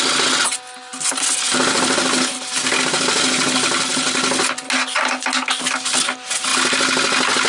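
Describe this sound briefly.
Sandpaper rubbed back and forth by hand over the steel blade of a rusty cleaver, sanding off the rust: a scratchy rubbing in long spells with short breaks.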